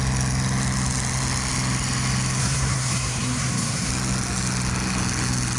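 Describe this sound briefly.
John Deere tractor engine running hard under load at a steady pitch as it pulls a weight-transfer sled.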